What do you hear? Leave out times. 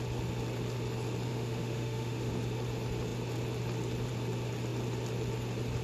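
Steady low mechanical hum with a faint hiss.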